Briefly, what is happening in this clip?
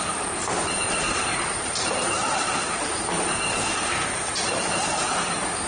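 Medical sterilization reel and pouch bag making machine running.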